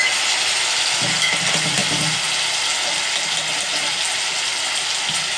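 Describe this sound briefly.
Onion-tomato masala sizzling as it fries in a kadhai, with a steel spatula scraping and ticking against the pan now and then. The sizzle eases slowly.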